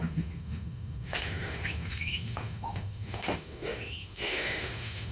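Steady high-pitched trill of crickets, with a few faint splashes and drips as a Muscovy duckling paddles and dunks in a shallow plastic bowl of water.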